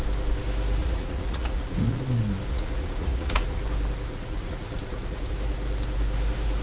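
Computer mouse clicking a handful of times, single sharp clicks a second or two apart, the loudest about three and a half seconds in, over a steady low hum.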